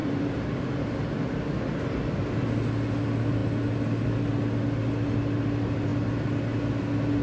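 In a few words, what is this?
subway train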